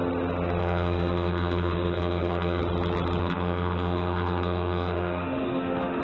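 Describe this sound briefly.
Paramotor engine and propeller running steadily in flight, a loud, even drone.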